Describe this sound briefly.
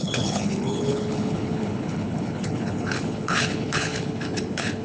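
Metal tongs and a spoon clinking and scraping against a stainless steel pan as spaghetti carbonara is tossed, in many short irregular clicks over a faint steady hum.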